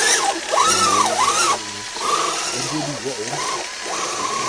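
Electric motor and geared drivetrain of a radio-controlled scale 4x4 crawler whining, rising and falling in pitch in several surges with short pauses between.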